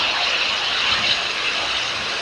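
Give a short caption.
Royal Air Force Embraer Phenom's twin Pratt & Whitney Canada PW617F turbofans running as the jet touches down and rolls out along the runway: a steady jet hiss and whine.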